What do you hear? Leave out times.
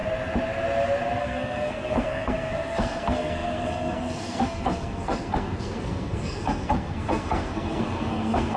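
Eight-car Sydney Trains H-set (OSCAR) electric train rolling through the platform, its wheels clacking over the rail joints in quick irregular clicks.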